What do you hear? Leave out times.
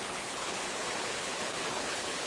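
Hurricane wind and wind-driven rain: a loud, steady rushing hiss.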